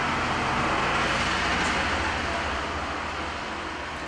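A road vehicle passing by: a rushing noise that swells about one and a half seconds in and then fades away, over a steady low hum.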